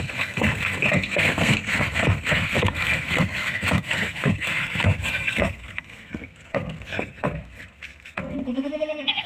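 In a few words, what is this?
hammer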